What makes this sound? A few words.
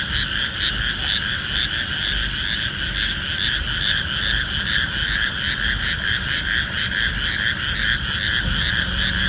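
frog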